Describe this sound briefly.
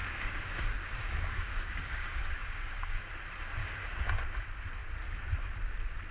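Rushing whitewater of a river rapid heard from a kayak running it, with water splashing over the boat and a low rumble underneath.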